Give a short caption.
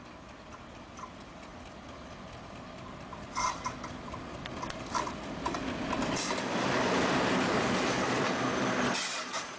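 ALCo-design WDM-2B diesel-electric locomotive approaching and passing at speed with an express train. Its engine and wheel noise grow steadily louder.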